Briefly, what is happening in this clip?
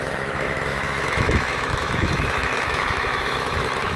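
An RC model airplane's small engine running steadily at idle.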